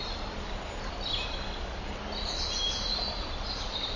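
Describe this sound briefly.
Birds calling with short, high-pitched notes in quick clusters over the steady rush of water flowing over rocks in a forest stream.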